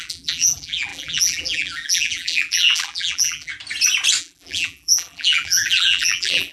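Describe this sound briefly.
A flock of budgerigars chattering and warbling: many quick, overlapping high chirps and squawks with hardly a pause, over a faint steady hum.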